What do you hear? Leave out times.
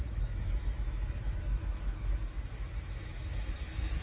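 Boeing 787-9 jet engines running at takeoff power on the runway, heard from a distance as a steady low rumble with a faint hiss above it.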